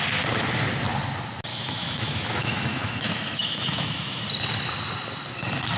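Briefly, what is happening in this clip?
Many volleyballs being struck with hands and forearms and bouncing on a court in a large sports hall.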